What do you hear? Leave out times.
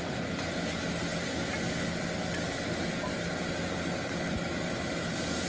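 Horumon (offal) sizzling steadily on a flat iron teppan griddle, over a steady low hum from the kitchen.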